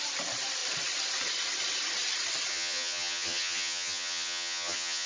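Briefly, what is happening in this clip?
Chopped onion, garlic and tomato sizzling steadily in a nonstick frying pan, with a slotted spatula scraping and tapping against the pan as they are stirred.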